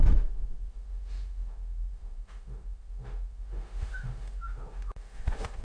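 Handling thumps and knocks from the recording camera being moved and reframed. A heavy thump comes just after the start, lighter knocks follow, and a second cluster of thumps comes near the end.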